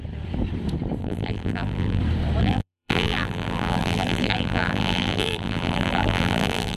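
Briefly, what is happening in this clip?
Engine and road noise heard from inside a moving open-sided passenger vehicle, a steady low hum.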